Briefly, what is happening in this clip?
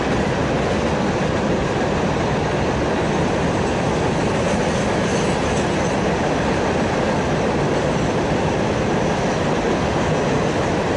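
A freight train's cars rolling past: a loud, steady noise of steel wheels running on the rails.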